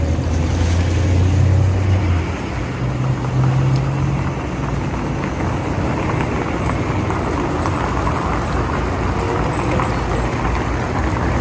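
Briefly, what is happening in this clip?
Diesel engine of a NefAZ 5299 city bus pulling away from a stop, its low hum rising and falling, mixed with passing street traffic and wind on the microphone.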